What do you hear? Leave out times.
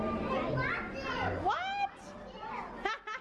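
Young children's voices chattering and squealing.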